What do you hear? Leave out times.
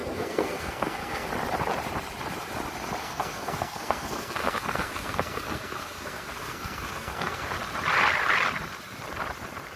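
Wind buffeting the microphone and road noise from a moving motorcycle in city traffic.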